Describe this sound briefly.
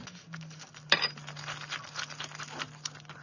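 A spatula stirring and scraping chili paste frying in a nonstick pan, with a steady sizzle and many small clicks and scrapes against the pan.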